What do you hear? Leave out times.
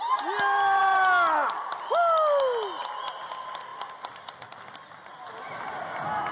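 A basketball being dribbled on a hardwood gym floor in an echoing gym, with spectators talking and calling out.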